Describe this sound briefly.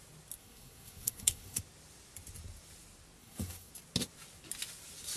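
Small metal parts of a Rose V2-S rebuildable tank atomizer clicking and tapping together as they are handled while it is stripped of its O-rings. The clicks are light and scattered.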